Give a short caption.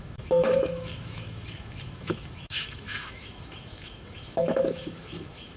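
A few sharp metallic clinks, each ringing briefly, from ingredients and utensils knocking against a metal bowl or pan. Birds chirp quickly and high in the background.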